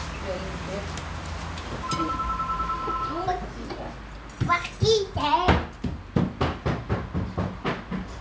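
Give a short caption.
Kitchen sounds of eggs frying in a pan on a gas stove, with scattered clinks and knocks of dishes and utensils.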